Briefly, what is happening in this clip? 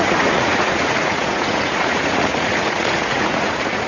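Heavy rain lashing on a tent's flysheet, heard from inside the tent as a steady, dense hiss of drops on the fabric.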